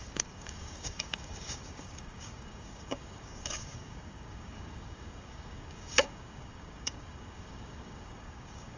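Scattered short clicks and ticks over a quiet background, the loudest about five and a half seconds in, as a metal detector's search coil is swept over loose soil and dry leaf litter.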